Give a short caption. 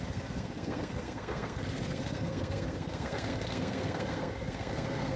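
Engine of a wooden river boat running steadily under way.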